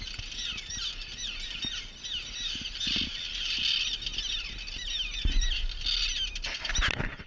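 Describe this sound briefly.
A common tern colony calling overhead: many harsh, overlapping cries at once, without a break. Low thumps and rumbles hit the microphone now and then.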